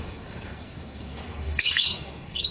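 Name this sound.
lovebird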